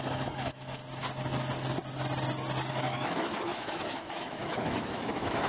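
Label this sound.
crane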